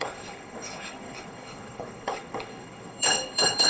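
Metal spoon stirring flour in a ceramic bowl, soft scraping strokes, then three sharp, ringing clinks of the spoon against the bowl a little after three seconds in.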